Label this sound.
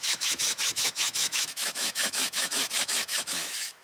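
hand saw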